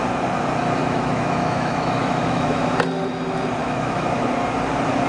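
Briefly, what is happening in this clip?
City street traffic noise with a steady engine hum.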